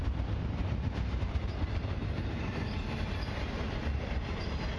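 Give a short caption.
Freight train of autorack cars rolling past at steady speed: a continuous rumble and clatter of steel wheels on rail.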